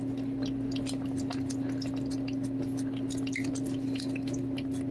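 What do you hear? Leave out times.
A cat licking and chewing a paste treat squeezed from a tube.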